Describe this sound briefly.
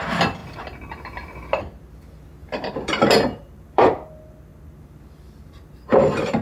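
Stainless steel food containers and lids clinking and knocking as they are handled and stood upright in a kitchen drawer: a series of separate clatters with short pauses between.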